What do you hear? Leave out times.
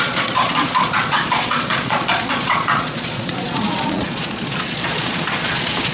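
Food sizzling on a hot steel teppanyaki griddle.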